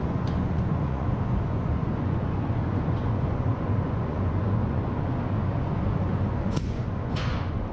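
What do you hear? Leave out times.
Compressed-air paint spray gun hissing in bursts.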